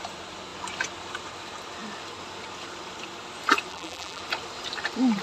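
A square lift net being raised out of a river, dripping, with a few scattered sharp ticks over a quiet background hiss; the sharpest tick comes a little before four seconds in.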